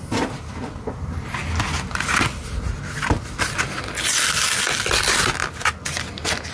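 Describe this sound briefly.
Pokémon card booster pack wrappers being crinkled and torn open by hand.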